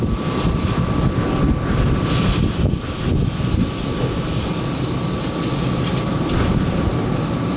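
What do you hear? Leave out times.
Tram running on its track, a steady mechanical rumble.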